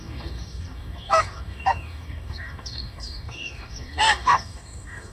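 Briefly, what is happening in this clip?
Greylag geese honking.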